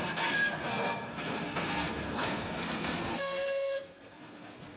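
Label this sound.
tram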